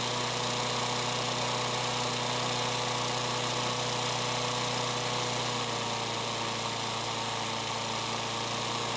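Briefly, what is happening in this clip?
Rebuilt Briggs & Stratton lawn mower engine: a few clicks and short sprays as the carburetor is primed with carb cleaner.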